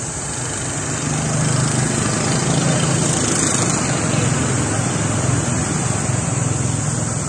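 A low, steady motor hum over outdoor background noise, growing louder about one and a half seconds in and easing off near the end.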